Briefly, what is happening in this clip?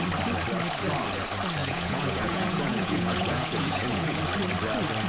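Steady running water, like a flowing stream, unbroken throughout.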